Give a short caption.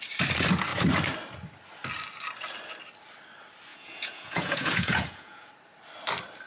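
Split firewood sticks knocking and clattering against each other and against the firebox as they are loaded into a masonry stove. There are irregular wooden knocks with a few louder clatters.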